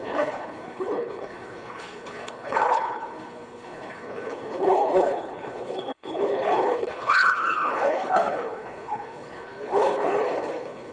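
Several dogs wrestling in play, with growls and barks coming in short bursts every second or two.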